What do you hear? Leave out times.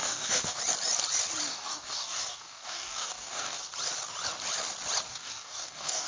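WLtoys A959-B 1:18-scale electric RC buggy driving on gravel.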